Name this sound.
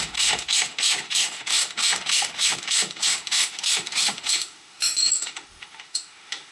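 ratchet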